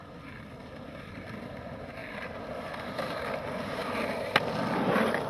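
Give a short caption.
Skateboard wheels rolling over the paved rollers of a pump track, a rough rumble that grows steadily louder as the boards come closer.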